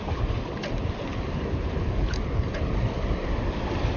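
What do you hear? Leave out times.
Sea waves washing and splashing against the boulders of a rocky jetty, with wind buffeting the microphone.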